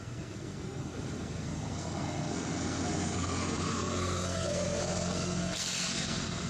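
A motor vehicle's engine hum, growing louder toward the middle and then easing off, like a vehicle passing close by. A brief sharp hiss comes about six seconds in.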